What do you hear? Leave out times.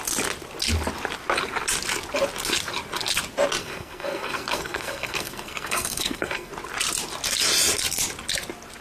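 Close-up crunching and chewing of crispy deep-fried pork (chicharon bulaklak and bagnet) eaten by hand with rice: many sharp, irregular crunches with wet chewing between them.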